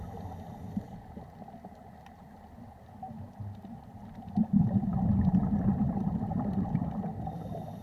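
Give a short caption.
Scuba breathing through a demand regulator underwater: a brief hiss on each inhale.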